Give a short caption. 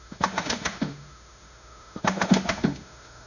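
Axon EZ-100 shrink-sleeve applicator running through its cycle.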